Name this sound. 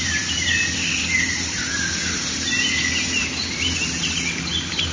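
bird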